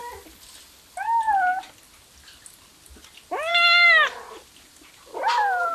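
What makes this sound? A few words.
cat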